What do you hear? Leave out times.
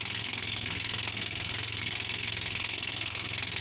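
Motorboat engine running steadily under load while towing a banana boat, with a constant rush of wake and wind.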